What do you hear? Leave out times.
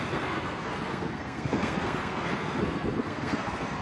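Steady rushing noise of a departing jet airliner climbing away, mixed with wind buffeting the microphone.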